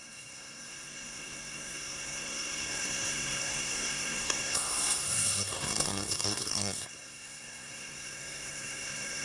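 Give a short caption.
Steady electrical hum and whine from an ultrasonic test rig, with many high, flat tones over a low buzz.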